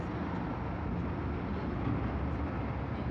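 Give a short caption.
Cabin running noise of an MTR M-Train (Metro-Cammell electric multiple unit): a steady, loud rumble of wheels on rail and traction equipment as the train runs into a station.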